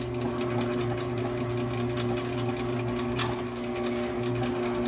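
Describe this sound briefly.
Benchtop drill press starting up, its motor running with a steady hum as the bit cuts the aluminium engine plate.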